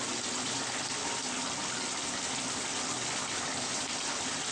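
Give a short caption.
Steady hiss of mutton and potato curry cooking in a kadai over a lit gas burner, with a few faint ticks.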